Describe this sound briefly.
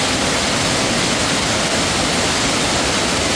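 Steady rushing of flowing stream water, an even hiss that does not change.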